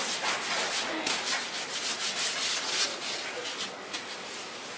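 Plastic-gloved hands rubbing and sliding twisted doughnut dough across a flour-dusted wooden board: a dry brushing in irregular strokes, a little quieter from about four seconds in.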